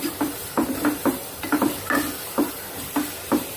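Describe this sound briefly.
Wooden spatula stirring chicken pieces through a thick yogurt-masala gravy in a non-stick pan over a high gas flame.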